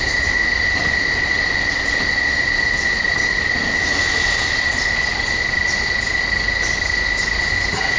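Steady, high-pitched insect trilling, like crickets, holding one even tone, with faint short high ticks scattered through it.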